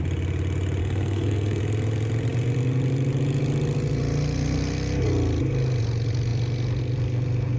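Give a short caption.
Harley-Davidson Sportster XL883's 883 cc V-twin running through shotgun exhaust pipes under way. Its note is steady.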